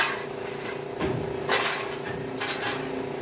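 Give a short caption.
Air spray gun hissing as it sprays the brake shoes, over the steady hum of workshop machinery.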